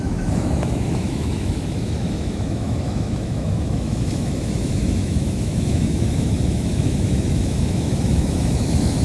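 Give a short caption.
High, rough surf breaking on the shore, a steady low rumbling wash of noise with no pause.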